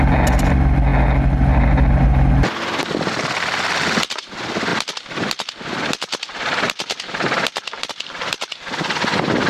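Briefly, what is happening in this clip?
Steady drone of a helicopter's engine and rotor, heard from on board.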